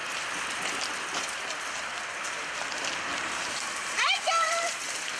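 Steady outdoor background noise. Near the end comes a brief, louder high tone that sweeps upward and then holds for about half a second.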